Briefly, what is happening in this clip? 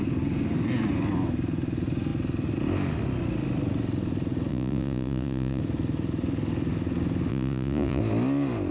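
Enduro motorcycle engine under hard riding, its pitch rising and falling again and again as it revs up and eases off, with a few brief throttle-offs where the sound dips.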